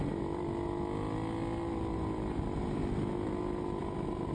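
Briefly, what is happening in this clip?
Suzuki DR-Z400E's single-cylinder four-stroke engine heard from on board while riding, its pitch climbing and dropping again and again as the throttle opens and closes.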